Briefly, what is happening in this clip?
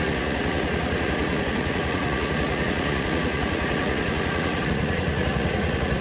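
Engine-driven mobile rice milling machine running steadily while milling paddy, a constant loud machine drone.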